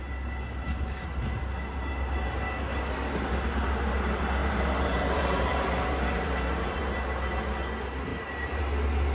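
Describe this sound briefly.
Metra commuter train of stainless-steel bi-level cars rolling along a station platform, with a steady low diesel drone.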